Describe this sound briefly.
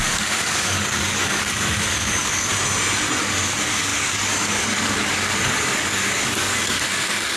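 Bachmann HO-scale Strike Force model train running on its track: a steady hum of the locomotive's electric motor and the rolling of the wheels.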